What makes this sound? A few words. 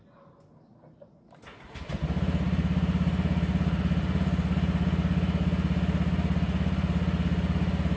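scooter engine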